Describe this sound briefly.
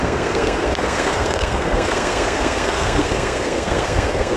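Steady rush of fast-flowing, shallow river water, with a few brief low wind buffets on the microphone.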